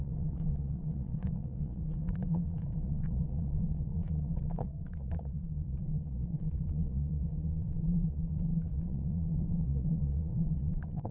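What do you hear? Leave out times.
Wind buffeting a bike-mounted action camera's microphone, mixed with tyre and road noise from a road bike, as a steady low noise.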